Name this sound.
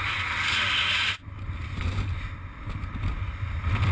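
wind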